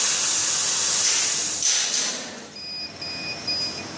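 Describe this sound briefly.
CO2 laser cutter cutting steel plate: a loud, steady hiss of assist gas jetting from the cutting nozzle.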